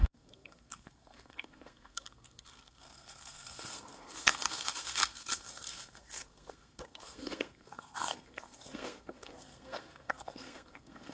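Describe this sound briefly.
Cleaver slicing and scraping boiled pig offal on a thick round wooden chopping block: irregular light knocks, clicks and crunchy scrapes.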